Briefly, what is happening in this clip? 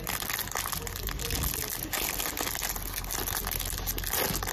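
Clear plastic snack-cake wrapper crinkling and tearing as it is picked at and peeled open by hand, with an irregular run of crackles and a few louder snaps.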